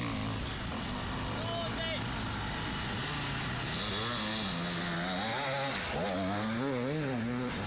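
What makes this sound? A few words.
motorcycle engine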